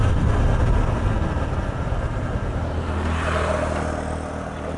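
TVS Apache RTR 160 motorcycle's single-cylinder engine running under way, with wind rumbling on the microphone. About three seconds in the wind drops away, leaving the engine running steady and low at slow speed, fading near the end.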